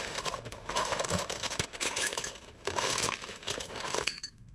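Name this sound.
toys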